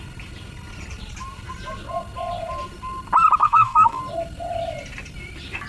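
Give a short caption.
Zebra dove (perkutut) cooing.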